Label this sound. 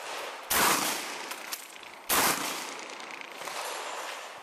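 shotgun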